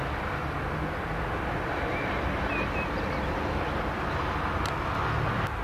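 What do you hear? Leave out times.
Cessna CitationJet CJ1's twin turbofan engines running at low taxi power at a distance: a steady rushing hum.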